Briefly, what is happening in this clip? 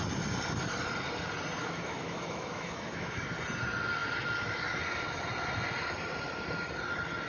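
Narrow-body twin-jet airliner's engines running at low taxi power: a steady rushing noise with a thin high whine held on one pitch.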